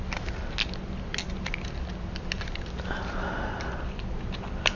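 Cardstock paper pieces being handled and slotted together by hand: irregular light clicks and ticks of the stiff paper and fingertips, with soft rustling.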